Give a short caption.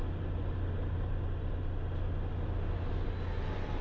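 Steady rumble of motor traffic, strongest low down and even throughout.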